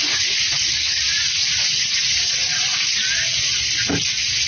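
Margarine melting and sizzling in a wok of hot oil left from frying fish: a steady, even hiss.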